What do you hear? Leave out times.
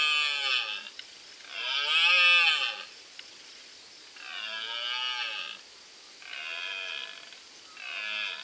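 Red deer stag roaring in the rut.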